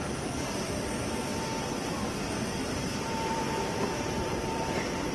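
Roller-type veneer dryer line running: a steady industrial machine drone with a faint, steady high whine over it.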